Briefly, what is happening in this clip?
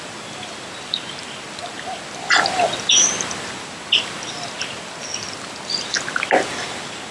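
Birds chirping in short high calls here and there over a faint steady hiss.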